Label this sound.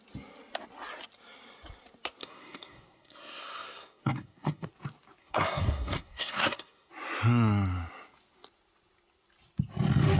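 putty knife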